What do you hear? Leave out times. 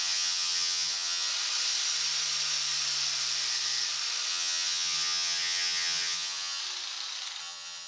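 4-inch angle grinder with a sanding flap disc, switched on suddenly and grinding the cut edge of an aluminium bracket smooth with a steady high whine.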